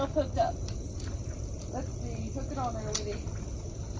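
A woman's voice in short, soft fragments, with one sharp click about three seconds in.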